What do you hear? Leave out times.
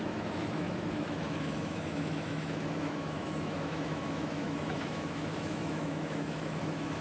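Long-reach demolition excavator's diesel engine running steadily with a low hum, under a continuous rush of noise, while it works through concrete and rebar. A faint high whine comes and goes over it.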